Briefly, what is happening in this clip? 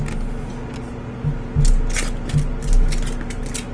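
Trading cards being handled and set down on a table.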